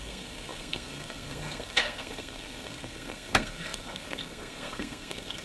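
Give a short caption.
Sweet plantain slices sizzling steadily as they fry in oil in a pan.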